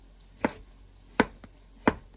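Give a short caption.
Kitchen sounds in several short takes. The loudest is a kitchen knife chopping onion on a wooden cutting board.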